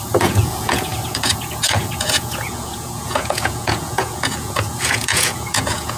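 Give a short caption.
Handling noise from a Craftsman chainsaw being worked on with a screwdriver: scattered light clicks and knocks of tool and plastic housing.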